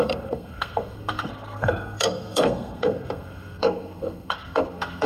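Irregular metallic clicks and clinks of a box-end wrench working the nut on a roller-chain tightener sprocket, while a loose, worn drive chain is taken up.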